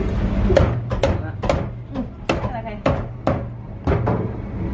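A heavy Chinese cleaver chopping a whole marinated goose on a thick round wooden chopping block: about seven sharp strikes at uneven intervals.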